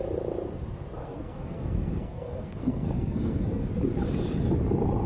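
Wind rumbling on a phone's microphone, with a few faint brief knocks and rustles from the phone being carried.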